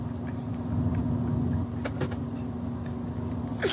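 Truck engine running, heard inside the cab: a steady low rumble with a constant hum.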